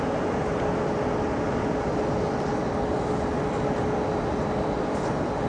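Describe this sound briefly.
Airbus A320 cabin noise on the landing approach: a steady rush of airflow and engine sound with a constant hum running through it.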